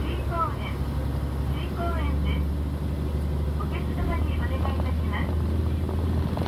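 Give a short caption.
A local train's cabin as it pulls away from a station and gathers speed.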